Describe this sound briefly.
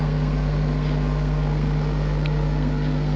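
A steady, even machine hum made of several fixed low tones.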